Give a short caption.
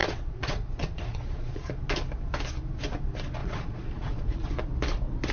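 A tarot deck shuffled by hand, with soft, irregular card slaps and snaps, sometimes two or three in quick succession.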